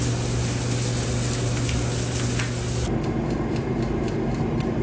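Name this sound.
fan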